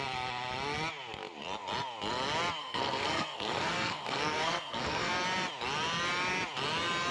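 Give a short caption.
Stihl MS381 two-stroke chainsaw at full throttle, cutting through a large felled log. The engine note dips under load and picks up again over and over as the chain bites, with a few deeper drops in revs.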